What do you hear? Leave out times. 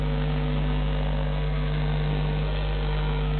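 Steady electrical mains hum, a low drone with a stack of overtones over a constant hiss. It does not change at any point.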